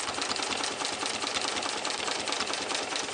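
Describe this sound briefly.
Janome 6600P sewing machine running steadily at speed, free-motion stitching through a quilt, its needle strokes in a rapid, even rhythm.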